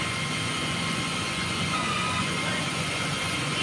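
Air-driven casing cold cutter running steadily on a wellhead casing, its air motor giving a continuous hiss over a low drone.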